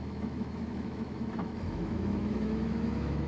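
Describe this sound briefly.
Cummins ISC inline-six diesel engine of a 1999 NovaBus RTS transit bus, heard on board, running with a steady note.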